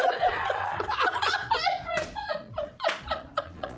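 Two men laughing hard: quick repeated bursts of laughter at first, then breathier gasping laughs that fade towards the end.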